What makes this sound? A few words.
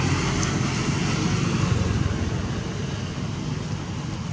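engine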